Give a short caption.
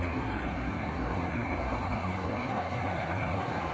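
John Deere 8345RT tracked tractor's six-cylinder diesel engine running steadily as the tractor drives over gravel, its pitch drifting gently up and down with engine speed.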